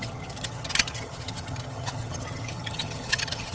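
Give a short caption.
Scattered small clicks and light knocks of a camcorder's plastic housing and chassis parts being handled and prised apart by hand, over a steady low hum.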